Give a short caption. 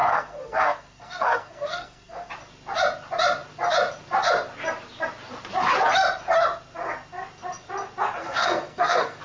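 A bull-breed dog barking repeatedly in short, uneven bursts.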